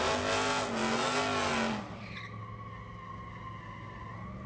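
A racing vehicle's engine revving hard over a loud rush of noise, its pitch wavering. About two seconds in it drops away sharply, leaving a quieter, steady engine drone.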